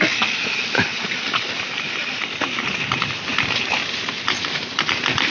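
Bicycles rolling along a wet dirt-and-gravel track: a steady hiss of tyres with scattered clicks and taps, coming thicker near the end.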